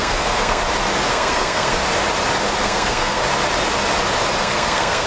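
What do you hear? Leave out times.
Steady, even rushing noise, like air flow, with a faint steady hum underneath; it holds constant without change.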